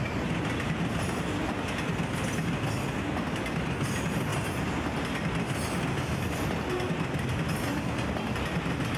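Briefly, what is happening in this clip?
Freight train cars, autoracks and boxcars, rolling past: a steady noise of steel wheels on rail with frequent light clicks.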